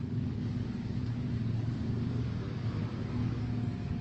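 Motor vehicle traffic: a steady low engine hum from cars and motorbikes running.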